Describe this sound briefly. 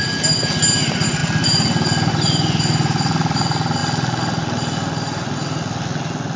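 A motor vehicle's engine, most likely a motorbike, running past and fading as it moves away.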